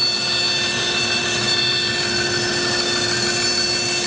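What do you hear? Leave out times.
Laguna 1412 bandsaw cutting a large circle in plywood as the sheet is turned on the circle jig's pivot, with the dust collector running. The sound is steady.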